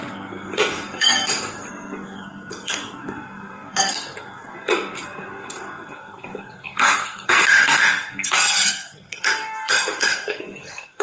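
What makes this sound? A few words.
spoon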